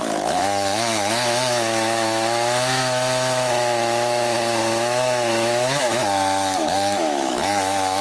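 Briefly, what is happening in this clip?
Two-stroke chainsaw running at steady high speed as it cuts into the base of a large albasia trunk.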